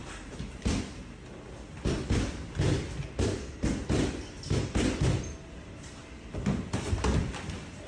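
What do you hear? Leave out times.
Boxing gloves thudding against bodies and gloves during close-range sparring in a clinch: a string of irregular dull thumps, some much harder than others.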